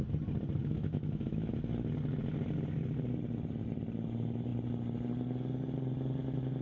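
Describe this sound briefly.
Large diesel tractor engines running loudly and steadily.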